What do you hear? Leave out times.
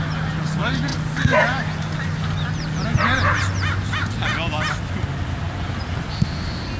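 Players' distant shouts and calls across a soccer field, in short scattered bursts, with a few sharp knocks and a steady low hum underneath.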